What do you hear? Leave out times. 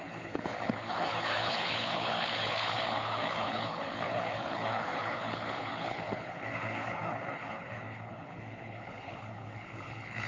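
ATR 42 twin-turboprop's engines running as it taxis.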